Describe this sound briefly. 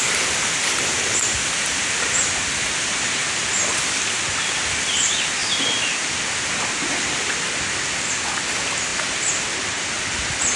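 Steady riverside ambience.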